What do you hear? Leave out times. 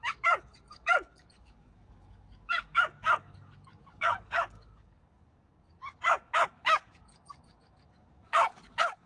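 Small dog barking.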